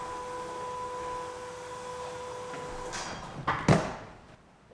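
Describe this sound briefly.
A car door being handled, with several sharp clunks and knocks.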